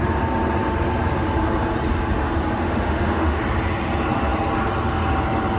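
Jet2 airliner's jet engines running at taxi power: a steady rumble with a whine that slowly drops in pitch.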